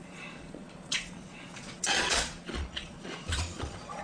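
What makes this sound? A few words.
cutlery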